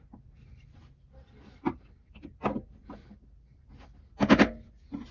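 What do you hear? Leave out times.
Metal parts of a small block plane being handled and reassembled: irregular clicks, scrapes and clinks as the blade and lever cap are fitted and a screwdriver works a screw on the plane.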